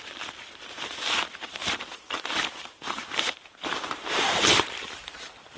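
Rustling and crinkling of nylon fabric as gear and a stuff sack are pulled out of a backpack, in irregular handling noises with a louder rustle about four seconds in, along with a few footsteps on the forest floor.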